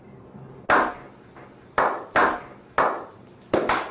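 Slow, echoing hand claps, one about every second at first, quickening near the end as more people join in.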